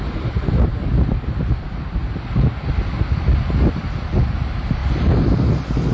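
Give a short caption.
Wind buffeting the microphone over the road and engine noise of vehicles driving along a highway.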